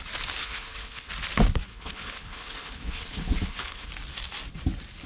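Dry leaf litter on a forest floor rustling and crunching, with a few soft thumps, the loudest about one and a half seconds in.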